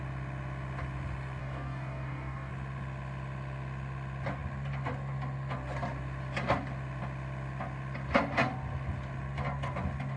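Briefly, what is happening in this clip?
Bobcat E85 excavator's diesel engine running steadily while the bucket digs into and drops gravel, with several loud crunches and clatters of stone.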